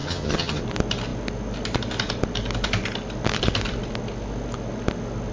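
Typing on a computer keyboard: a quick, irregular run of key clicks for about four seconds, then only a few scattered keystrokes.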